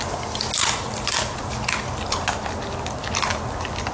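Siberian husky chewing a treat: about five sharp, irregularly spaced crunches, the loudest a little under a second in.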